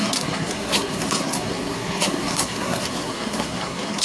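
Two men chewing cheese pizza with their mouths closed: faint, scattered wet mouth clicks and smacks over a low steady background hiss, with one slightly louder click near the end.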